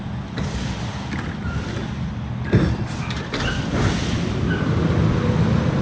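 Garbage truck approaching along the road: a steady low engine rumble with a single knock about three seconds in. After that an engine tone rises and then holds.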